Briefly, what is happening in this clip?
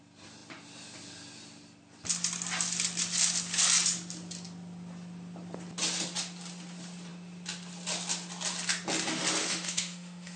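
Rustling bursts of baking paper and dough being handled on a metal baking tray, with a few light clicks.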